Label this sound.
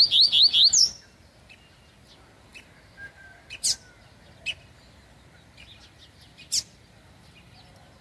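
seedeater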